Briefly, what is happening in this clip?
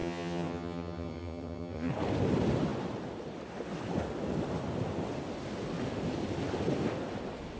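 Seaside wind and water.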